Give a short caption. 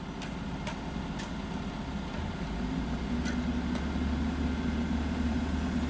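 Diesel engines of a tractor and backhoe loader running at a steady idle-like pitch.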